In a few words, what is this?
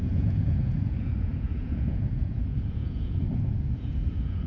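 freight train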